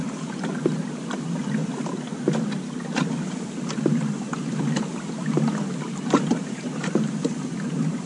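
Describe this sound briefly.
Native Manta Ray 12 Propel pedal-drive kayak under way on a river: water washing along the hull over a steady low churn.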